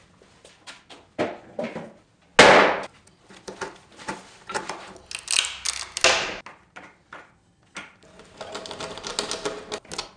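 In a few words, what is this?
workshop tools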